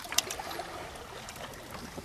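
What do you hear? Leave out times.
Irregular small clicks, knocks and light splashes of hands and a knife working an Atlantic mackerel in a bucket of water, over a steady wash of sea and wind around the boat.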